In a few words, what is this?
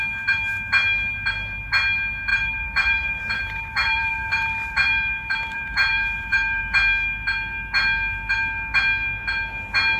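crossing bell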